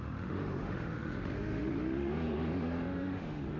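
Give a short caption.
Yamaha YZ250F's 250cc four-stroke single-cylinder engine heard from on the bike, revving up and dropping back over and over as the rider works the throttle and gears around a motocross track.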